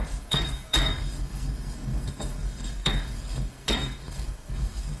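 Pestle grinding coriander and cumin seed in a mortar, knocking sharply against the bowl several times at uneven intervals, each knock ringing briefly, with a steady scraping rumble between.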